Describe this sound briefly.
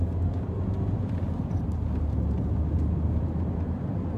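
A Mini's engine and road noise heard from inside the cabin.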